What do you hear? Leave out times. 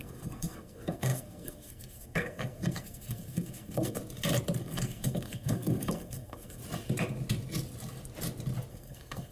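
Irregular metal clicks, taps and scraping as a hand tool pries at the crusted spindle hub in the bottom of a steel washer tub, working a stuck part loose.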